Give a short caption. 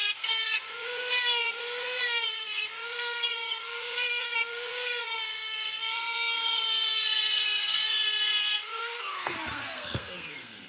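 Mini rotary grinder with a thin cutoff disc running with a steady high whine.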